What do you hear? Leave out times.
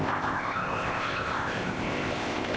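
Bandit wooden roller coaster train running at speed over its wooden track, a loud steady rumble with wind buffeting the microphone.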